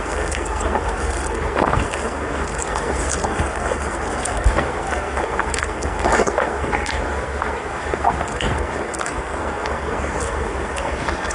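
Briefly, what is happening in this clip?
Close-up mouth sounds of a person eating rice and curry by hand.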